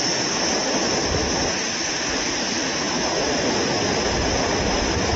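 Wind blowing through cloud-forest canopy, with irregular gusts rumbling on the microphone and a steady high-pitched hiss underneath.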